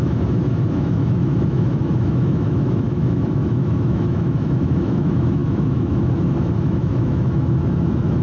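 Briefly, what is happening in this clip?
Supercharged 3.0-litre V6 of an Audi S4 B8 with an X-pipe exhaust and APR intake, heard from inside the cabin while cruising at a steady motorway pace: a steady low drone.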